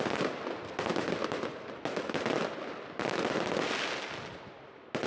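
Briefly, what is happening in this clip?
A fireworks display.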